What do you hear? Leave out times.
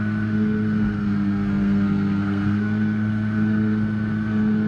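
Electric motor and propeller of a Skyhunter fixed-wing FPV plane, heard from the onboard camera, running steadily at cruise with a low buzzing drone and a higher motor whine.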